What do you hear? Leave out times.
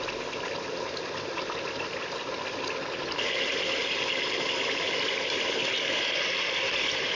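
Chicken pieces sizzling in hot oil in a metal pan, moved now and then with a steel ladle.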